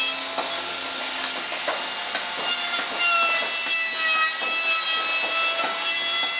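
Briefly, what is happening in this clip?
Maktec MT362 electric plunge router running and cutting wood: a high, steady whine that sags in pitch and recovers several times as the bit takes the load, over the hiss of cutting.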